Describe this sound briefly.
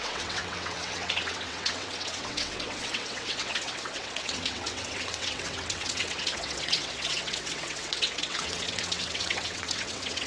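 Water trickling and dripping down a sandstone rock face into a shallow pool: a steady hiss full of small pattering splashes.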